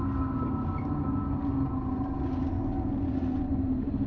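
Running sound of a Tokyo Metro 03 series chopper-controlled subway car (motor car MoHa 03-212): steady rumble of wheels on rail with a constant drive hum and several control and motor tones that slowly fall in pitch. A sharp click about four seconds in.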